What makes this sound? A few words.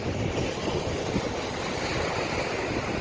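ocean waves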